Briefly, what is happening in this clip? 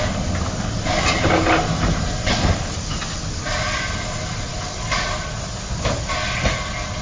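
Small metre-gauge steam tank locomotive U 29.101 'Krutwig' pulling away and passing close by, with hissing steam and knocking from its running gear.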